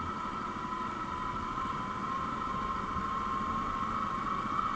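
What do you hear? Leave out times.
Motorcycle engine running while riding along a rough dirt track, with a steady whine that climbs gently and grows louder.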